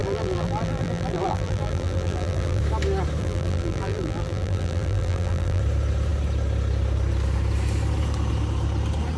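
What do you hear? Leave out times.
A heavy machine's engine running steadily, a low even rumble.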